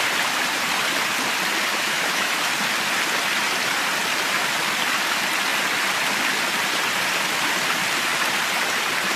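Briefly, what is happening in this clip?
A small stream cascading in thin falls over rock ledges: a steady, unbroken rush of running water.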